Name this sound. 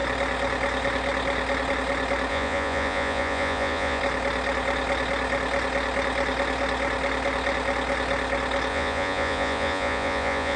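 engine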